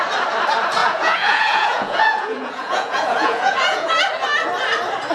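Audience laughing: many voices at once, sustained for several seconds.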